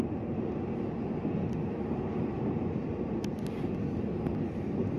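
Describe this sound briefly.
Steady running noise inside a Taiwan Railways EMU800 electric multiple unit at speed: wheels on the rails and the train's own running gear make an even rumble, with a few faint clicks.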